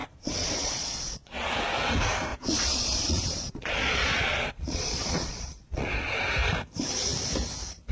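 A person breathing heavily and steadily, in and out about once a second, each breath a hissy rush with a sharp break between them.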